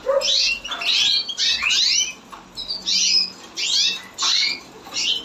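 Caged finches chirping and singing: a string of short, quick notes sliding in pitch, in small groups every half second or so.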